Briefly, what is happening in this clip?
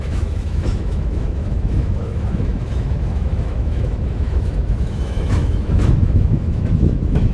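CSX mixed freight train's cars rolling past with a steady low rumble of steel wheels on rail and scattered knocks.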